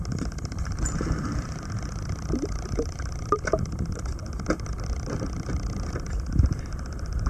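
Steady low rumble of a small dive boat in choppy sea, with a few short knocks and splashes about halfway through as scuba divers roll backwards off the side into the water.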